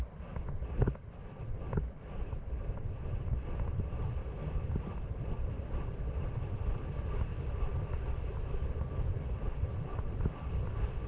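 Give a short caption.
Wind buffeting a GoPro's microphone as a racehorse gallops on a dirt track.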